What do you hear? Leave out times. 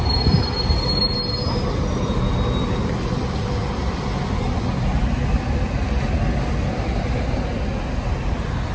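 MAN Lion's City A23 CNG articulated city bus driving slowly past with a steady low rumble of engine and tyres.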